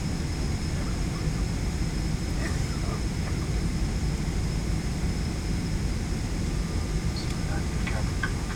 Soundscapes > Other
250829 022244 SA Airplane landing Binaural
Airplane landing (binaural, please use headset for 3D effects). I made this binaural recording while sitting almost in the back of an airplane ready for landing. First, one can hear the airplane flying slowly while some passengers are caughing, and the pilot’s announcement for landing at #00:26. Then, the plane will continue its way, and will land at #9:21. The recording continues until the aircraft slows down. Recorded in August 2025 with a Zoom H5studio and Ohrwurm 3D binaural microphones. Fade in/out and high pass filter at 60Hz -6dB/oct applied in Audacity. (If you want to use this sound as a mono audio file, you may have to delete one channel to avoid phase issues).
aircraft, airplane, ambience, announcement, atmosphere, binaural, engine, field-recording, flight, fly, flying, jet, landing, noise, passengers, people, plane, Saudi-Arabia, soundscape, travel, travelling, trip, voices